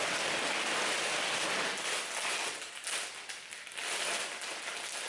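Clear plastic polybag crinkling and rustling as a garment in it is handled, an uneven hiss that comes in surges and eases off after the first couple of seconds.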